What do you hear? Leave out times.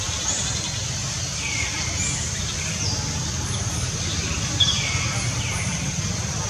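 Outdoor ambience: a steady high insect drone.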